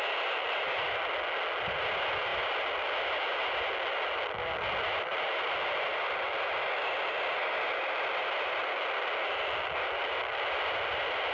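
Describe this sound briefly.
PNI Escort HP 82 handheld CB radio on FM receive with the squelch open, its speaker giving a steady band hiss with no station coming through.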